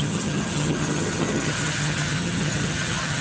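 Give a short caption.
Rice combine harvester running steadily as it cuts and threshes ripe rice: an even engine hum under a steady high hiss.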